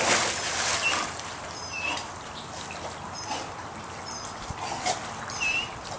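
A dog plunges into a swimming pool with a loud splash, then the water sloshes and laps as the dogs swim. Short bird chirps repeat in the background.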